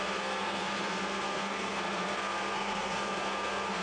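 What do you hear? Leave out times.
Boat engine running steadily under way: a constant drone of several steady tones over an even rush of noise, with no change in speed.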